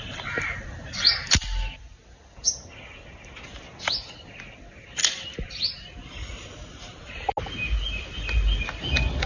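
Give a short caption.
Glock 43 pistol and magazine being handled: scattered small metallic clicks and snaps.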